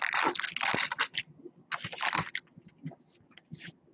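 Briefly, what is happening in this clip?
2020 Topps Gypsy Queen baseball cards being flipped through by hand.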